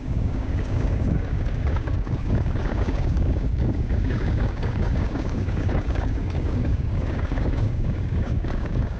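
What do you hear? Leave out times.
Wind buffeting the microphone of a bike-mounted camera as a mountain bike descends a dirt singletrack, with tyres rolling over dirt and roots and the bike rattling over bumps.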